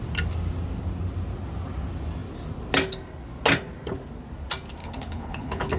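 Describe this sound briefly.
Hand assembly on a ride-on mower's transaxle axle: scattered metal clinks and knocks as washers and a rear wheel are fitted onto the axle, some in quick clusters.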